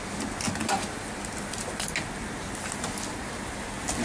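Clicks from a Renault Twingo's bonnet catch as it is released and the bonnet is lifted: one sharp click about a second in, a softer one about a second later.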